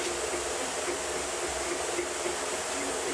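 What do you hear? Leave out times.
A large iron kadai of sugar syrup at a hard, foaming boil over a wood fire, giving a steady bubbling rush. A steady hum runs under it.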